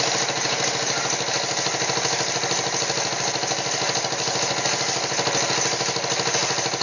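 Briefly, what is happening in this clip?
Belt-driven band sawmill machinery running steadily, with a fast, even mechanical pulsing throughout.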